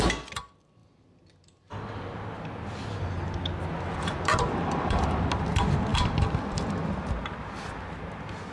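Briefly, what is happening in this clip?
Compressed air hissing loudly out of a leaking quick-connect coupler fitting whose threads were sealed with dry, pre-applied red threadlocker.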